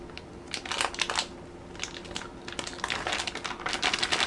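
Clear plastic bag of pork trotters crinkling as it is handled, in short bursts about a second in and then more continuously from about three seconds in.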